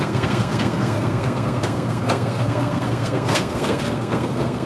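Steady low hum of bakery kitchen machinery, with a few light clicks and knocks over it.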